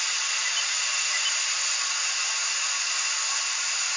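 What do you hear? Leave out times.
Steady hiss of escaping steam from a steam locomotive.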